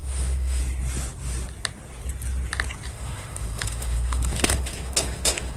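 Wooden stick stirring thick Novol Uni polyester body filler in its metal tin: faint sticky squelching with scattered light clicks.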